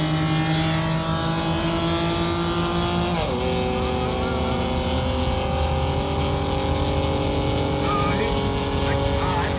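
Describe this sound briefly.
Tuned Nissan VQ 3.7-litre V6 engines at full throttle in a roll race, climbing in pitch through the gears. The pitch drops sharply at each of several upshifts, and the engines pull up again after each.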